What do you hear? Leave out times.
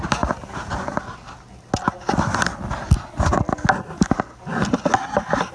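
Irregular knocks, bumps and rustling from a phone being handled and jostled.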